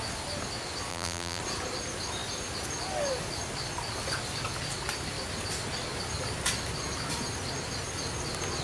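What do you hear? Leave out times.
Forest ambience.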